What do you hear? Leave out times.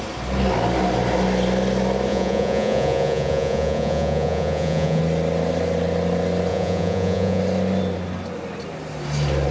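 DAF XF95 430 truck's diesel engine heard from inside the cab, pulling steadily with its note slowly climbing.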